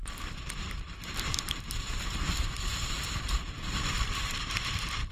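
Strong, gusty mountain wind buffeting the camera's microphone in a deep, uneven rumble, with a steady hiss of wind-driven rain or sleet over it.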